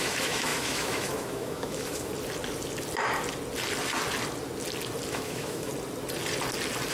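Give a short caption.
Chopsticks tossing instant bibimmyeon noodles with red chili sauce in a ceramic bowl: a wet, sticky stirring, broken by scattered sharp clicks of the chopsticks knocking the bowl.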